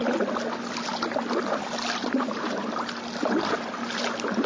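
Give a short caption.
Small waves lapping and trickling against a stand-up paddleboard, with a few short bird chirps and a steady low hum.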